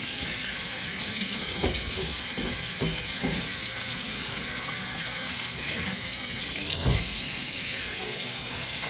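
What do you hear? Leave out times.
Kitchen tap running steadily into a stainless-steel sink, the stream splashing over a capuchin monkey sitting in it. A few brief knocks and splashes come through.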